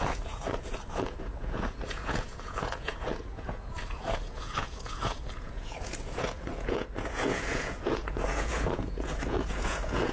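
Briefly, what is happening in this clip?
Crushed ice being bitten and chewed close to the mouth, a dense run of sharp, rapid crunches throughout.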